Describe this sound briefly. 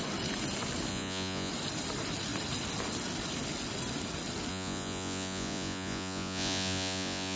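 Steady rushing of a river.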